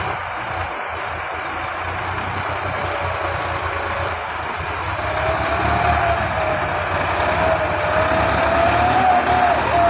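Massey Ferguson 385 tractor's Perkins diesel engine working under load as it hauls a trolley heaped with sand. It grows louder about four and a half seconds in, with a wavering whine over the engine note.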